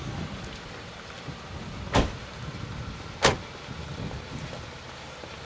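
Doors of a four-door sedan slammed shut: two sharp bangs about a second and a half apart, over a steady low background noise.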